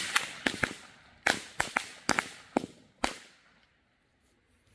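Astronaut petard firecrackers exploding one after another: about a dozen sharp bangs at irregular intervals over roughly three seconds, then they stop.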